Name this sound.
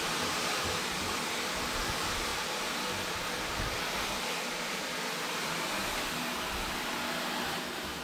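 shower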